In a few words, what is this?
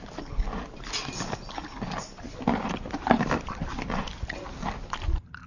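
grazing horses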